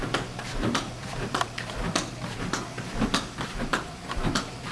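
Footsteps walking across a floor: irregular knocks and scuffs about three a second, with one louder knock near the end, over a steady low hum.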